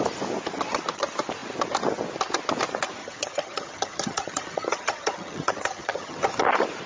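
Footsteps on hard basalt rock: many sharp, irregular clicks and knocks, several a second. A brief louder rush of noise comes about six and a half seconds in.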